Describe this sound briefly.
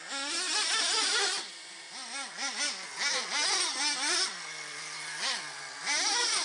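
Traxxas Jato 3.3 nitro RC truck's small two-stroke glow engine revving up and down over and over as it drives, its pitch rising and falling in quick surges.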